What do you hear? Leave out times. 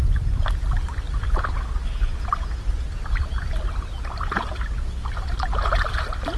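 Water splashing several times as a hooked asp thrashes at the surface close to the bank.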